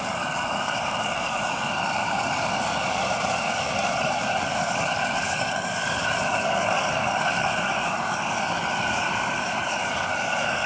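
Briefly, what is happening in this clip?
Savage weedburner steam weed killer running steadily, with steam jetting from its lance onto the weeds.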